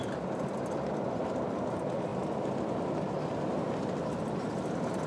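Vehicle driving on an unsealed dirt road, heard from inside the cabin: a steady rumble of engine and tyres on the dirt.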